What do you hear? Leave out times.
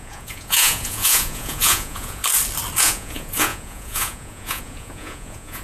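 A person eating crispy fried snacks close to a clip-on microphone: prawn crackers and corn-and-shrimp fritters (bakwan jagung) crunching as they are bitten and chewed.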